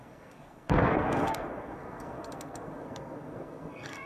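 Aerial firework shell bursting about a second in: one sharp boom that echoes and fades over about a second, followed by a few scattered crackles.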